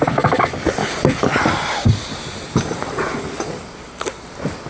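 Oars and gear knocking and clattering in an inflatable boat while rowing: a quick run of clicks, then a few sharp knocks about a second and two seconds in.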